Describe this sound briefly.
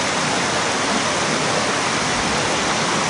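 Mountain stream water rushing over rocks in a steady, unbroken wash.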